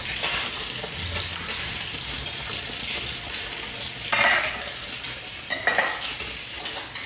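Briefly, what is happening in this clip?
Food frying in a pan, a steady sizzle, with a few sharp clinks and knocks as a metal pot lid is lifted and set back down.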